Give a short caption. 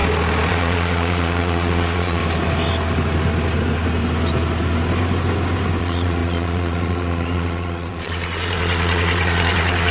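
Powertrac Euro 55 tractor's diesel engine running steadily under load while pulling a rotavator through wet paddy-field mud.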